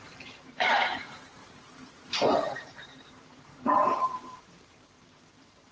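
Three short, sharp bursts of a person's voice about a second and a half apart, each starting suddenly and dying away quickly, the first the loudest.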